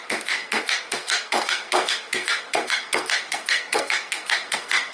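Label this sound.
meat tenderizer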